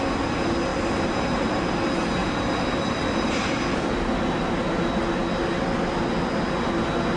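Steady drone of steel-plant machinery on a coil processing line, an even rumble with a few steady hum tones held over it.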